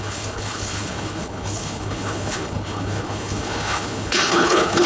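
A cloth rubbing over the Thermomix's plastic lid as it is wiped dry, then the lid clacking down onto the mixing bowl near the end, over a steady low hum.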